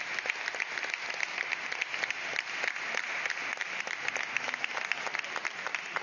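Audience applauding: many hands clapping in a dense, steady stream of claps.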